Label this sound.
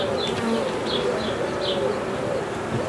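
honeybees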